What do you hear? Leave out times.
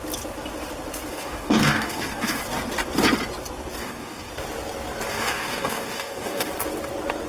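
Split firewood being handled and loaded into a metal barrel stove: an irregular series of wooden knocks and clunks as logs strike each other and the stove.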